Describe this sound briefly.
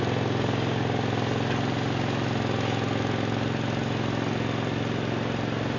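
Asphalt paving machinery running, in three cut-together takes.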